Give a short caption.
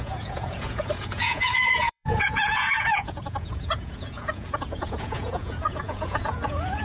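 Rooster crowing several times, with clucking between the crows.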